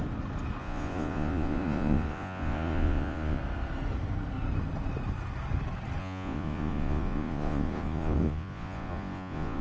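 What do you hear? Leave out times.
A vehicle's engine running steadily while driving along a rough dirt road, mixed with tyre and road rumble and some wind on the microphone.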